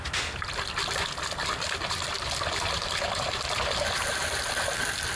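Water splashing and trickling as a hand dips into a cut two-liter bottle drinking cup and water spills over its rim, over the hiss of a toilet fill valve spraying water into the bucket as the float valve refills it. The hiss grows brighter about three and a half seconds in.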